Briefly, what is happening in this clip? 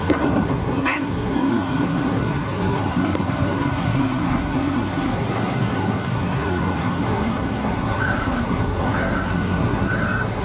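Heavy diesel engine of a Komatsu PC800LC hydraulic excavator running steadily under load, mixed with the engines of dump trucks working alongside.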